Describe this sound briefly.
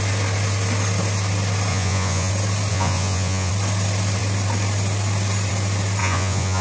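Kitchen range-hood extractor fan running: a steady low hum under an airy rushing hiss, with a few faint light clicks.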